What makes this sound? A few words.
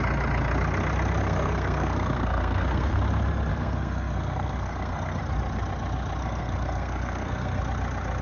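tractor engine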